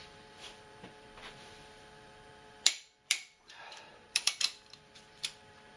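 Click-type torque wrench set to 90 foot-pounds working on the cylinder head bolts of a Mercedes M104 engine. There is one sharp click about three seconds in and another just after, then a quick run of clicks about a second later. The wrench clicks over as each bolt is found to be already at torque.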